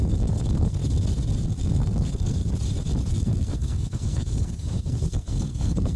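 Train running, a steady low rumble with a high hiss, and wind buffeting the microphone.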